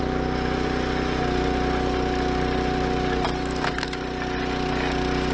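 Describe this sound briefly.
Small gasoline engine of a Ruggedmade hydraulic log splitter running steadily, its hum shifting pitch several times as the hydraulic pump takes and releases load while the ram works.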